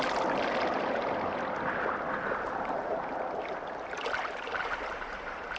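Water running and splashing: an even rushing noise with a few short splashes, the loudest about a second in.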